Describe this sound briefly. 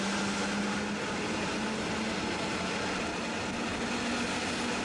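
Interior running noise of a ČD class 460 'Tornado' electric multiple unit pulling away from a station, with a low motor hum that rises in pitch as the train gathers speed.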